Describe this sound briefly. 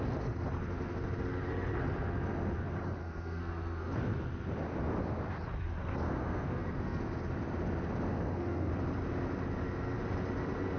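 Yamaha YZ250 two-stroke single-cylinder dirt bike engine running under load, its pitch slowly rising and falling as the throttle is worked, with a few brief dips in between.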